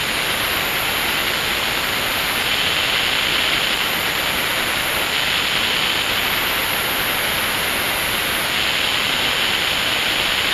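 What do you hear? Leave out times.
A short metallic clatter of a band saw blade on an anvil.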